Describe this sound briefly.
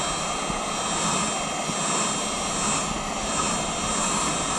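Electric heat gun running steadily, its fan blowing hot air over the weathered plastic of a mailbox lid to restore its faded surface. The sound is an even rush of air with a thin steady whine.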